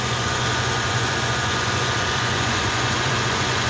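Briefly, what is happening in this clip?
1994 Lexus LS 400's V8 engine idling steadily. It was just started on a newly replaced fuel pump after sitting unused for years.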